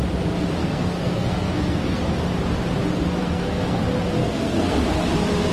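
Steady rush of falling water from a hot-spring pool's waterfall, with a low steady hum underneath.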